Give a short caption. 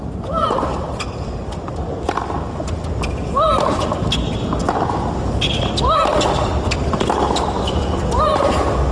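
Tennis rallies.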